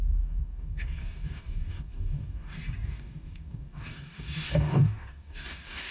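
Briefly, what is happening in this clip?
Light handling of wires and plastic bulb holders on a bench.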